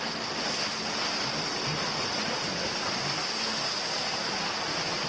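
Steady rushing of water along a moving river tour boat, an even hiss with no breaks.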